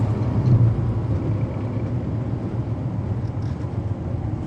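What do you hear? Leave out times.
Cummins ISL9 inline-six diesel and ZF Ecomat automatic transmission of a 2010 NABI 40-foot transit bus, heard from on board while the bus is driving. It runs softer for a stretch.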